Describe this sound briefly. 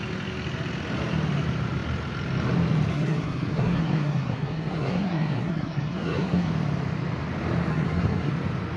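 Massey Ferguson 240 tractor's three-cylinder diesel engine running steadily.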